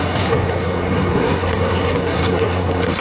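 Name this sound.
room tone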